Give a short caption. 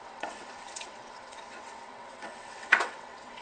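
Wooden spoon stirring cubed potatoes through broth in a nonstick pot, with a few sharp knocks of the spoon against the pot.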